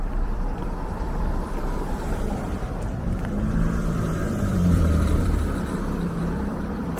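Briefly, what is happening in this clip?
A car drives past on the street.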